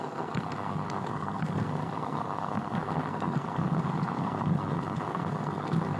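G-scale garden model train running along its track: a steady motor and wheel hum with occasional light clicks.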